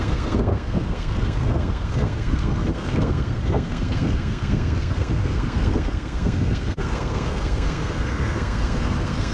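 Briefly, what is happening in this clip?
Dirt bike engine running while riding a rough trail, buried under heavy wind buffeting on the action camera's microphone.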